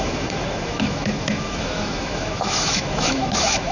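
Several light, sharp knocks and taps of kitchen vessels, then a soft hiss partway through as flour is poured from a plastic bowl into a steel tray.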